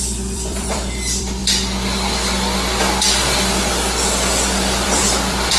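Small competition robot's electric motors and mechanism whirring over a steady electrical hum, with a few sharp clicks and clatters, the loudest about one and a half seconds in and again about three seconds in.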